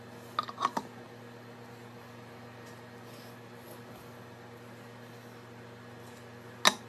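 A few light clicks about half a second in, then one sharp knock about six and a half seconds in, as a cast aluminium gearbox housing is handled and fitted onto a pressure-washer pump. A steady low hum runs underneath.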